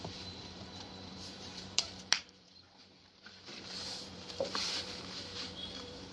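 Interlocking bricks knocking against each other as they are handled and set onto a dry-stacked wall: a few sharp knocks, two of them close together a little under 2 s in, over a steady low hum.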